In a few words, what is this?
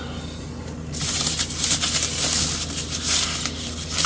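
plastic wrapping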